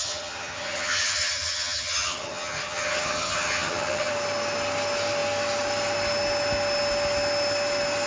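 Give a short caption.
Vacuum cleaner running, with a steady motor whine over rushing air.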